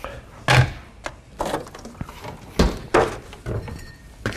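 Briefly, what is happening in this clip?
Someone making a hot drink at a kitchen worktop: sharp clinks and knocks of a mug and electric kettle being handled, rustling of a packet being opened, and liquid being poured.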